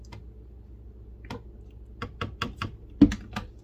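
A metal measuring spoon clinking against a plastic blender jar while a plastic flip-top bottle cap is snapped shut: a few scattered clicks, then a quick run of sharp taps, about five a second, in the second half.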